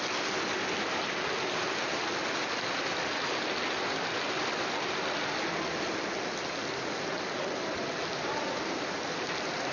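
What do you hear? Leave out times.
Heavy rain pouring down on a lawn and leafy shrubs: a steady, even hiss of a downpour.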